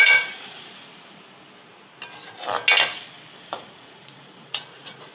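Slotted metal spatula scraping and clanking against a metal cooking pot while stirring wet chicken and tomatoes: two loud scrapes, one near the start and one about two and a half seconds in, with lighter taps of metal on metal between and after.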